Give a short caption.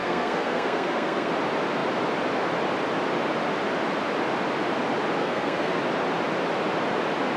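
Steady hiss of an open-squelch FM receiver tuned to the ISS's 145.800 MHz downlink, with no SSTV tones coming through: the radio is picking up only noise.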